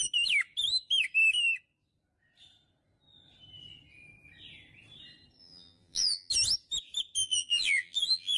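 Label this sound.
magpie-robin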